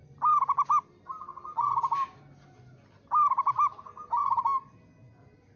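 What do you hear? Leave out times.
Zebra doves (perkutut) cooing.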